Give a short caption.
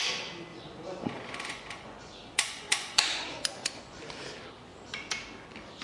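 Socket ratchet clicking in runs of quick metallic clicks with short pauses between, as cylinder head bolts are turned a further 90 degrees in the angle-tightening stage.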